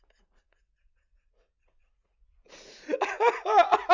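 A man's helpless laughter: near silence, then about two and a half seconds in a sharp intake of breath breaks into rapid, high-pitched pulses of laughter that rise and fall in pitch.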